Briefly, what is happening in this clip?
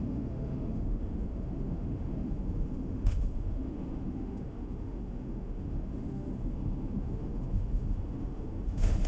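Car driving on a paved road, heard from inside the cabin: a steady low rumble of engine and tyre noise, with a few short sharp knocks scattered through it.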